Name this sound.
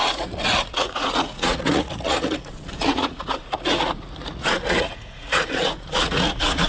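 ice scraper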